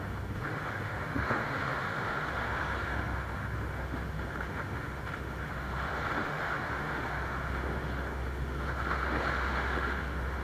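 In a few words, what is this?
waves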